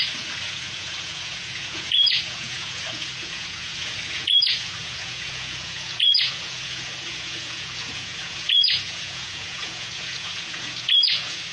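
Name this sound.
songbird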